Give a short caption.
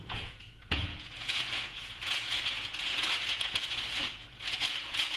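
Sheet of baking parchment paper being cut with scissors and handled.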